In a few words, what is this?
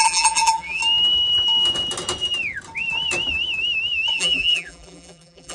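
whistling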